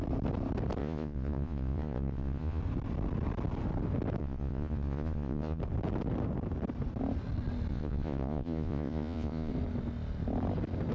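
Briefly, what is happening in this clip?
Sinnis Terrain 125's single-cylinder four-stroke engine running steadily through its stainless Torro exhaust at a moderate cruise in fifth gear.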